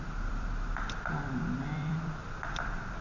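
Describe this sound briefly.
Sparse computer keyboard and mouse clicks, about ten in all, some single and some in quick pairs, over a steady faint background hum.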